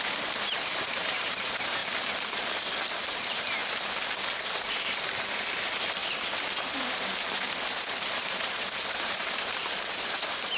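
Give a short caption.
Tropical rainforest ambience: a steady, high-pitched chorus of calling animals over an even hiss, with a few faint calls here and there.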